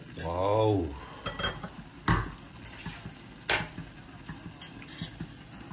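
Metal chopsticks clinking against a stainless steel pot while stirring ramyeon noodles: a few sharp clinks, the loudest about two seconds in. A brief voice sound comes about half a second in.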